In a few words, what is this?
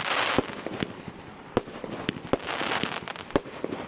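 firework battery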